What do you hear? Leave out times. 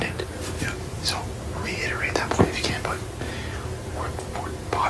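People whispering to each other in hushed, breathy voices over a steady low room hum.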